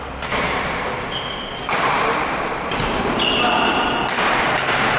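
Badminton rally: rackets striking the shuttlecock about five times, roughly a second apart, with short high squeaks of sneakers on the court floor in the second half.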